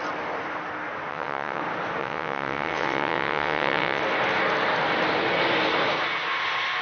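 Antonov An-124's four D-18T turbofan engines at takeoff power as the freighter rolls down the runway and lifts off: a loud, steady jet roar with a faint whine running through it, growing a little louder about halfway through.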